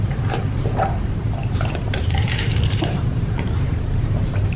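Ice cubes clinking and shifting against the sides of a plastic jug of iced tea as it is tipped up to drink and set back, in a scatter of short irregular clicks.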